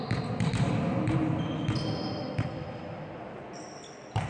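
Volleyballs being struck and bouncing on a hard court floor. Sharp, irregular smacks come several in the first three seconds, then one more near the end.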